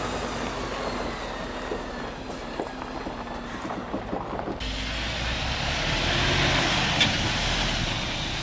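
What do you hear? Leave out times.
Diesel engine of a Mercedes-Benz Arocs tipper truck working under load as the truck drives over gravel and uneven off-road ground, heard across several shots that cut abruptly.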